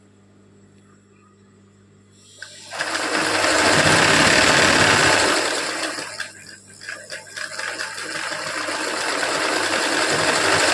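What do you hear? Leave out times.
Sewing machine stitching a zigzag satin stitch.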